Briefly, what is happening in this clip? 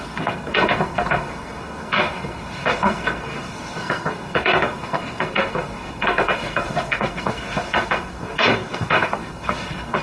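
Long, thin wooden rolling pins rolling and knocking on a floured wooden board as sheets of baklava dough are rolled out.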